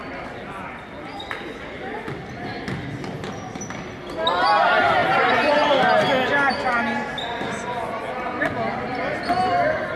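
A basketball bouncing on a hardwood gym floor, with many voices echoing in the hall. About halfway through, several voices call out together, the loudest stretch.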